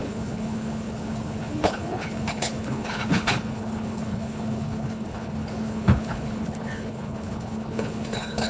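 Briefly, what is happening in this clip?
Fried rice sizzling steadily on a flat steel teppanyaki griddle, with a low steady hum underneath.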